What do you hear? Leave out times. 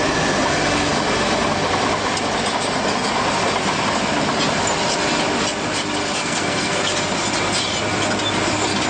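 Komatsu D61PXi-23 crawler dozer's diesel engine running steadily while it moves, its steel tracks clattering.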